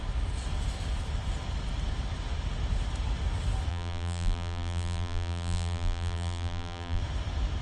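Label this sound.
grinding stone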